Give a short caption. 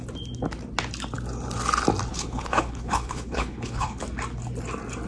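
Close-miked chewing and crunching of crispy fried chicken, with quick crackles of breading as the chicken is pulled apart by hand.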